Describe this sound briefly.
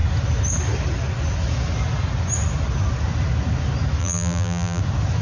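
Forest ambience.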